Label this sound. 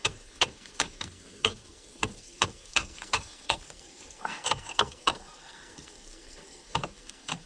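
tapping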